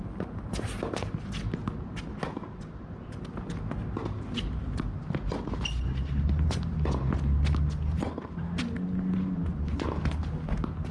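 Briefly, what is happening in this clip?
Tennis ball being struck by rackets and bouncing on a hard court during a rally.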